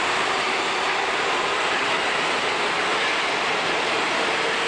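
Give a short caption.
New York City subway train running through an underground station: a loud, steady rush and rumble of wheels on rail, with faint whining tones over it.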